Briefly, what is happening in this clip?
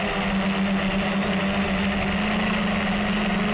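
Walkera Hoten-X quadcopter's motors and propellers running in flight, heard close up from a camera mounted on the aircraft: a loud steady buzz with a low hum whose pitch shifts briefly a few times.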